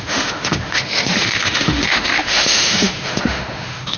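Scattered clicks, knocks and rustling from firewood and kindling being handled in a fireplace as a campfire is being lit.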